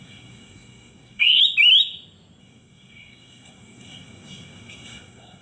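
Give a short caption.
Sooty-headed bulbul singing.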